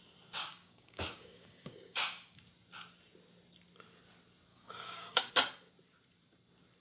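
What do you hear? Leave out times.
Crisp skin of a whole roast chicken crackling and tearing as it is pulled apart by hand, with scattered knocks against the plate.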